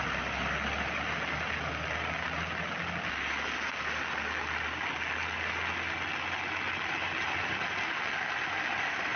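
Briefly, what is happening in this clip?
Vehicles driving through floodwater during heavy rain: a steady hiss of rain and splashing water, with engines rumbling as they pass.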